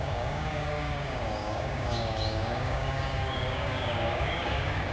Arona. Chainsaws and green woodpecker
Morning in a chestnut grove. Nearby the workers are cutting trees with chainsaws.